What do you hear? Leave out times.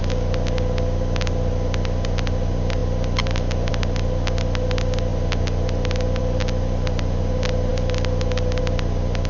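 Steady, faint drone of a Cessna 152's four-cylinder Lycoming engine and propeller in cruise flight, unchanging in pitch.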